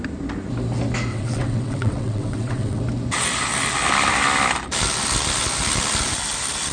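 Hand ratchet driving bolts home, clicking fast and loudly from about halfway through, with one brief pause. Before that there are only faint clicks and knocks of tool work.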